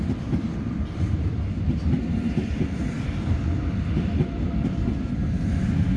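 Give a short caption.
ICE 3 (class 403) high-speed electric train in double traction pulling out of the station past the platform. Its wheels rumble and clatter over the rail joints and points, with a faint steady whine above the rumble.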